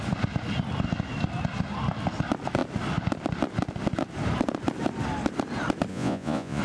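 Fireworks finale: aerial shells bursting in a dense, continuous barrage, many bangs in quick succession over a low rumble.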